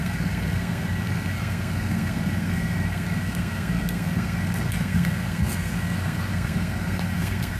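Steady low mechanical hum with a faint high-pitched whine, most likely a fan or air conditioner running in the room, with a couple of faint ticks a little past five seconds in.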